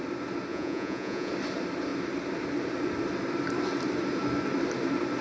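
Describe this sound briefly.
Steady room noise, a continuous hiss and hum.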